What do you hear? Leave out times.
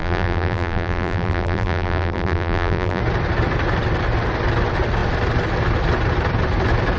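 Heavy engine running steadily, its low hum under a constant rushing noise, typical of a railway snowplow or snow blower at work.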